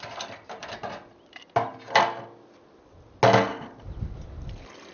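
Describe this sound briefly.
A plastic jerrycan clunking a few times as it is carried and set down.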